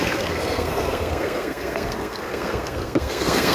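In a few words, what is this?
waves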